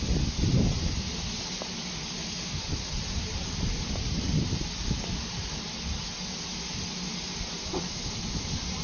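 Steady steam hiss from stationary saddle-tank steam locomotives standing in light steam, over an uneven low rumble.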